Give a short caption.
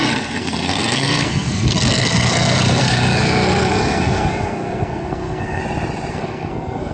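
Moki 250 cc radial engine of a large-scale model biplane running in flight.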